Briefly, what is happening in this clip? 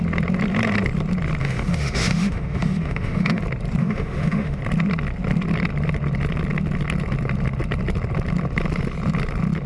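Dirt bike engine under way on a dirt track, revving up and dropping back over and over with the throttle and gear changes, heard close up from an onboard camera with wind and dirt noise.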